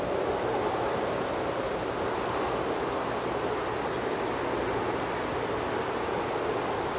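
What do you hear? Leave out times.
Steady outdoor rushing noise picked up by a yard camera's microphone, even throughout with no distinct events.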